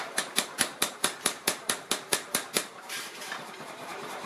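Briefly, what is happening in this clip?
Power hammer pounding a red-hot iron trowel blank in a long run of rapid, even blows.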